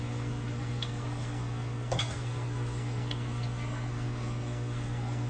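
Chopsticks and tableware clinking faintly at a meal, with one sharper clack about two seconds in, over a steady low hum.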